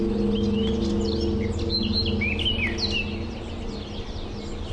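A bird calling: a quick run of short, high chirps, loudest between two and three seconds in. Under it runs a low steady hum that fades out.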